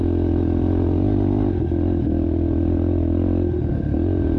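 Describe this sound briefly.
Yamaha TTR230 trail bike's single-cylinder four-stroke engine running under load on a trail climb. The engine pitch climbs and drops again several times as the throttle is worked and gears are changed.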